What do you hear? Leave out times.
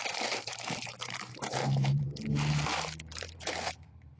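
Plastic model-kit packaging crinkling and crunching as bags of parts and the kit boxes are handled.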